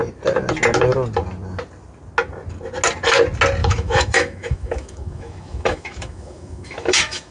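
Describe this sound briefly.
Hand tools clanking and knocking now and then against a bare BMW N47 diesel engine as a ratchet is worked at its rear end.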